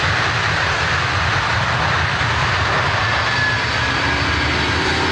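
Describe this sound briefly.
Jet airliner engines of a McDonnell Douglas MD-11 running loud and steady.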